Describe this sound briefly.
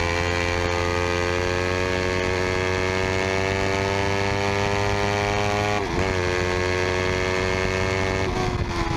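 Yamaha YZF-R3's parallel-twin engine at high revs on track, pitch climbing through the gears with a quick drop at each upshift.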